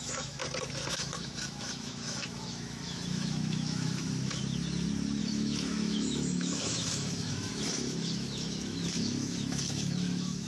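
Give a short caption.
Scattered sharp clicks and knocks of hands working plastic and tools.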